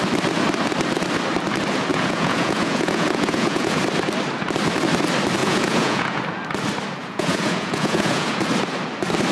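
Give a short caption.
Fireworks display: a dense, continuous barrage of aerial shells bursting and crackling, the bangs overlapping with no gaps between them.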